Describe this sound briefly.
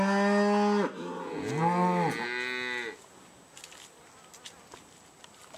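Angus cattle mooing.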